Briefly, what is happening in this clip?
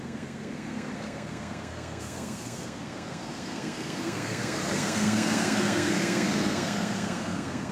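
Dennis refuse truck's diesel engine idling steadily.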